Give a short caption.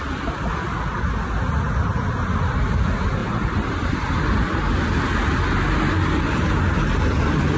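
Steady background noise of city road traffic.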